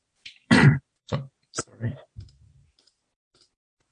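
A man's short wordless vocal sounds, a few brief voiced noises, mixed with sharp clicks, then a pause.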